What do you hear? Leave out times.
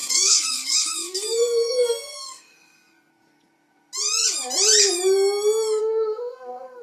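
A Dalmatian howling in long notes that rise and fall, along with rapid high squeaks from a squeaky toy under its mouth, in three bouts with short silences between.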